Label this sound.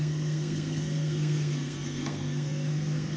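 motor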